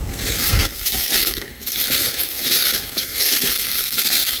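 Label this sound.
footsteps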